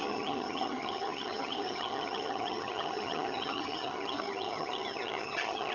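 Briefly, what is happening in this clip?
Woodland ambience.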